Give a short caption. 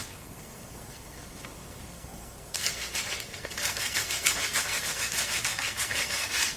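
Coarse 36-grit sandpaper rubbed by hand in quick back-and-forth strokes along the cut edge of a fiberglass grille shell, smoothing it down.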